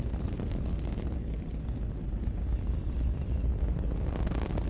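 Atlas rocket explosion burning as a fireball: a steady, deep rumble with crackling over it, swelling a little near the end.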